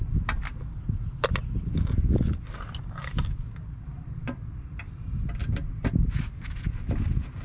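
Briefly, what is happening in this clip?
Scattered light clicks and small metallic taps of a screwdriver working the screws of a Vespa PX turn-indicator lens cover and the plastic lens being handled, over a steady low rumble.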